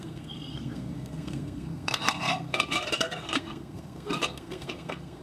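A small aluminium pot and its lid clattering and clinking as the pot is set down and the lid fitted on. There is a quick run of metal knocks about halfway through and a couple more clinks shortly after.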